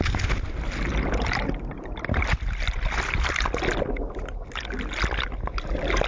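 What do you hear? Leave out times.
River water rushing and bubbling around an action camera held under the surface, heard muffled with a deep steady rumble and irregular sharp knocks and splashes throughout.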